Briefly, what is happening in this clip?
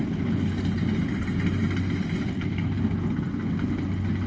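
Rice combine harvester engine running steadily under load, a constant low drone with a regular low throb.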